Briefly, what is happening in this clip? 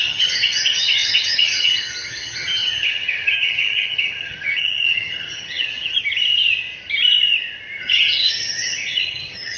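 Several songbirds singing at once, a continuous chorus of overlapping chirps and rapid trills.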